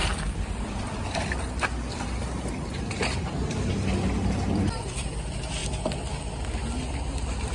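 Outdoor lakeside ambience: a steady low rumble with a few light clicks; the rumble drops off abruptly about four and a half seconds in.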